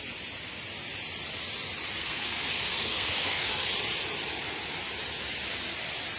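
Heavy rain, a steady hiss of rain falling on a flooded street, with a car's tyres swishing through the standing water that swell up about two and a half seconds in and fade again.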